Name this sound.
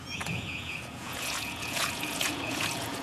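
meat mixing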